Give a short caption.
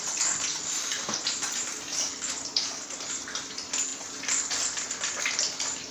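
Litter of three-week-old puppies lapping milk and cottage cheese from a shared feeding dish, their first meal at weaning: many small wet laps and smacks overlapping in a dense, unbroken patter.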